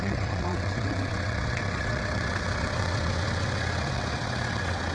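An engine idling steadily: a constant low hum under an even hiss.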